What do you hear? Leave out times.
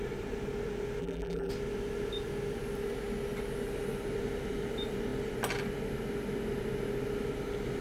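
Steady fan hum with an even air hiss from a hot air rework station blowing on a chip being soldered to a circuit board.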